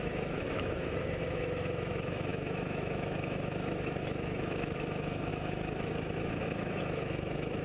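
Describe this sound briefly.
Go-kart engine running hard, its pitch rising and falling as it accelerates and eases off through the corners.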